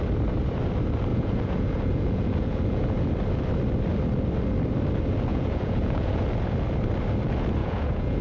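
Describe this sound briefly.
Yamaha MT-07's parallel-twin engine running at a steady cruise under heavy wind rush on the microphone.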